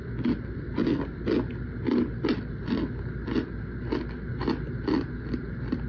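Chunks of compressed cornstarch being bitten and chewed: dry crunches about twice a second, the loudest in the first half.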